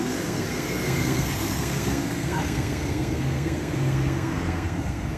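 Steady street traffic noise: a continuous hum of vehicle engines and road noise.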